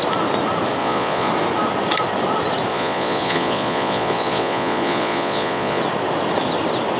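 A few short, thin, high-pitched songbird calls, each sliding slightly down, scattered over faint outdoor background noise, with one sharp click about two seconds in.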